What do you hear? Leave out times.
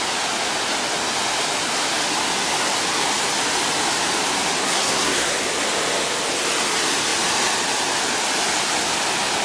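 Steady rushing hiss of a waterfall, falling water heard across the gorge.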